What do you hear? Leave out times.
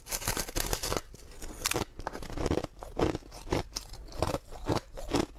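Frosted ice being bitten and chewed, a dense run of sharp crunches and crackles with no pause.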